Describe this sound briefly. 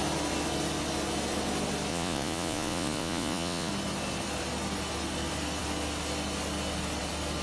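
Steel pipe roll forming and welding line running: a steady, loud machine noise of rollers and drives.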